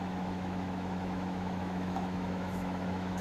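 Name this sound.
background hum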